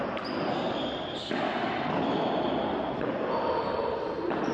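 Balls bouncing and being struck on a hard indoor court, with a few sharp knocks echoing in a large hall over a steady noisy din, and some short high squeaks.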